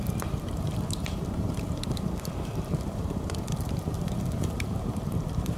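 Log campfire crackling, with scattered sharp pops of burning wood.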